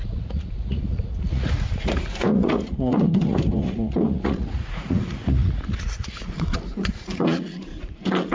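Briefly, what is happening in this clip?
Handling noise from a tangled nylon gill net being pulled and cut away from a fish in an aluminium boat: rustling with scattered knocks. Wind rumbles on the microphone throughout, and a few brief low-voiced mutterings come in.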